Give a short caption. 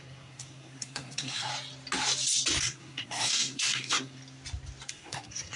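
Low steady hum of an electric pet drinking fountain's pump under scattered light clicks.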